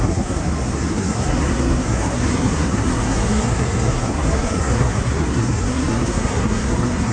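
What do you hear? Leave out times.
Heavy wind rush on the microphone of a Honda sport motorcycle cruising at highway speed, with the engine's steady note underneath.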